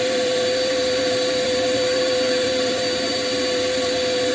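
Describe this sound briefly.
Wood lathe running with a steady whine, over the rushing noise of a turning tool cutting the spinning wood.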